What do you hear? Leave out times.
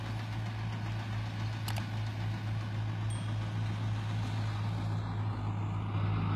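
Massey Ferguson 385 tractor's four-cylinder diesel engine running steadily under load, driving a tractor-operated wheat straw reaper (chopper). The drone holds steady.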